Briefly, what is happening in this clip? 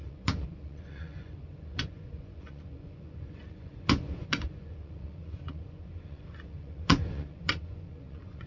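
Metal fret rocker set down and moved across the frets of a guitar neck, checking that the frets are level.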